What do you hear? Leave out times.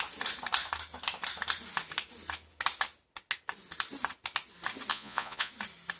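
Rapid, irregular clicking from remote-control air swimmer fish balloons being steered, with faint low voices now and then.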